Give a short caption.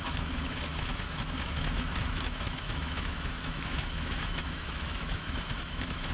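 Kawasaki Vulcan 900 LT's V-twin engine running steadily at highway cruising speed, under a steady rush of wind and road noise.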